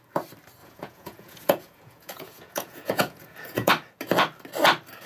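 Knife blade of M390 steel shaving a dry wooden block: a series of short scraping cuts, coming closer together and louder about three and a half to four and a half seconds in.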